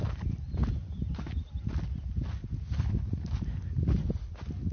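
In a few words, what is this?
footsteps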